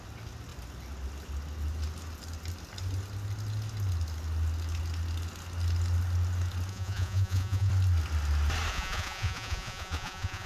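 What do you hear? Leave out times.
Steady rain.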